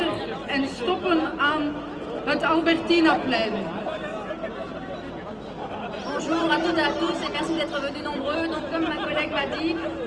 Place de la Monnaie, Bruxelles, Belgique - Speeches at the demonstration.
Discours lors de la manifestation syndicale pour le pouvoir d’achat.
Speeches at the trade union demonstration for purchasing power.
Tech Note : Sony PCM-M10 internal microphones.
Brussel-Hoofdstad - Bruxelles-Capitale, Région de Bruxelles-Capitale - Brussels Hoofdstedelijk Gewest, België / Belgique / Belgien, 21 September 2022